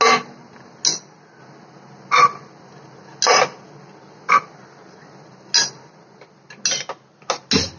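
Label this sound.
corn kernels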